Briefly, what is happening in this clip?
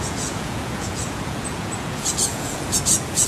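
Great tits giving short, high chirps.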